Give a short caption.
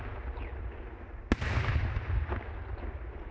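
Daytime aerial fireworks shells bursting overhead.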